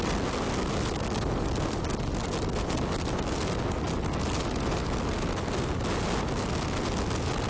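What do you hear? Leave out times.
Loud, steady rush of wind over the microphone of a Hero XPulse 200 motorcycle riding at speed, with the engine's drone mixed in beneath.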